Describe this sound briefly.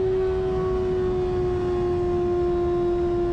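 Kawasaki ZX-25R's 250 cc inline-four, fitted with an SC-Project exhaust, running at high revs in sixth gear at a steady highway cruise.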